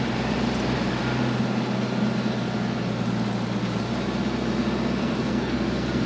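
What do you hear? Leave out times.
TYM tractor's diesel engine running steadily at a constant speed.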